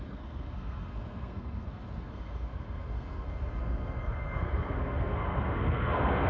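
Twin-engine jet airliner climbing out at takeoff power. The engine rumble grows steadily louder as it approaches, and a high whine of steady engine tones comes in about four seconds in.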